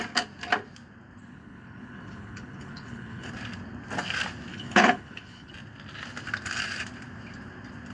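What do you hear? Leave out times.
Short clinks and clatters of hand tools and small metal parts being handled during electrical work on a water pump, in a few bunches.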